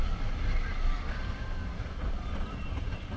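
Roller coaster train running along its track: a steady low rumble of the wheels on the rails, with a faint whine over it in the first couple of seconds.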